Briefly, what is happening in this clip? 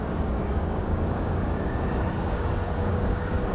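Cabin sound of a tuned BMW M5 F10's twin-turbo V8 pulling hard at full throttle through one long gear, its note climbing slowly, under heavy road and wind noise.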